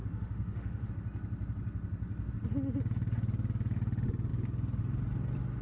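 An engine running steadily close by: a loud, low pulsing drone that grows a little louder just before halfway, with a short voice rising over it briefly at about that point.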